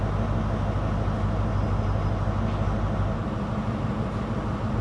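Class 43 HST power car's MTU diesel engine idling steadily while the train stands at the platform, a low even drone.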